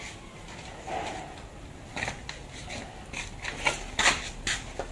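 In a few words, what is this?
footsteps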